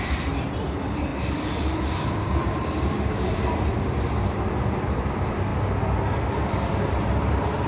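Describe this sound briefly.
MTR Island Line M-Train running through a tunnel, heard from inside the car: a steady low rumble from the wheels and running gear, with high wheel squeal on the rails coming and going several times.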